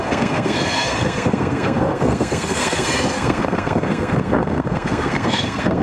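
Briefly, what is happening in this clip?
Steady, loud rail noise from a freight yard: Class 66 diesel locomotives running among freight wagons.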